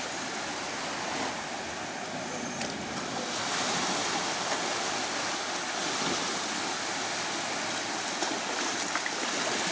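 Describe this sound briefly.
Small sea waves breaking and washing up a sandy beach.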